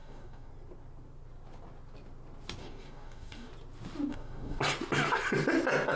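Low steady room hum, then a little over four and a half seconds in, a person's voice in a quick run of about eight short bursts lasting under two seconds.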